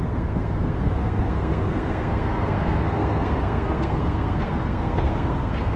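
Diesel engine of a KiHa 37 railcar running under load as the train pulls away, a steady low rumble heard from on board, with a few light clicks near the end.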